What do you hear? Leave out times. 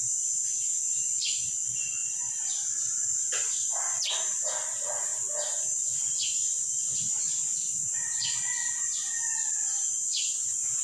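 Birds chirping over a steady high-pitched insect drone.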